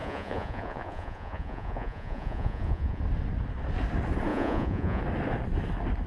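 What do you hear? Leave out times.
Wind rushing over the camera microphone as a snowboard slides down a groomed run, with the board's edge scraping across the snow in several louder surges on the turns.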